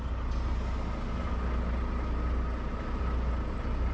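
Semi truck's diesel engine running at low speed with a steady low drone.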